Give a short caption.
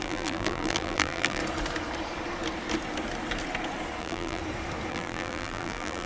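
Garden-railway model train running along brass track: a steady electric-motor hum with irregular sharp clicks of the wheels passing over rail joints and switch points.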